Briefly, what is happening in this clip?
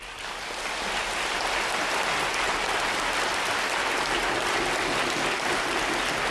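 Audience applauding.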